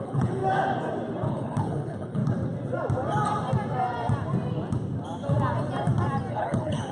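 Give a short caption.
Basketball bouncing repeatedly on a hardwood gym floor during live play, over a steady murmur of spectator chatter in an echoing gymnasium.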